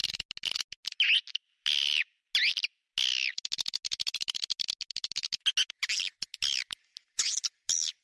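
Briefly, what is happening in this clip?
Swiftlet lure-call recording.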